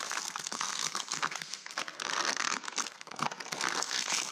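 Thin clear plastic bag crinkling and crackling as fingers work a small toy figure out of it, in a busy run of sharp, irregular crackles.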